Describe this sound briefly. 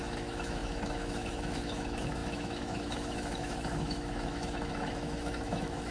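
General Electric Spacemaker portable top-load washer filling its tub with water from the bottom up: a steady rush of running water with a constant low hum under it.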